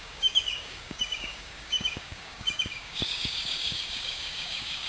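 Forest bird chirping in short bursts, about six times, then from about three seconds in an insect's steady, high buzz starts up and carries on.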